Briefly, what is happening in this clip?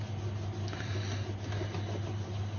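Cloth rag rubbing over a sheet of lead, wiping patination oil onto the stamped surface: a soft scrubbing hiss that swells with some strokes. A steady low hum runs underneath.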